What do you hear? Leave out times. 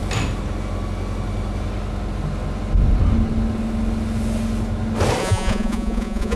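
Hydraulic waste press running at 190 bar: the pump motor hums steadily.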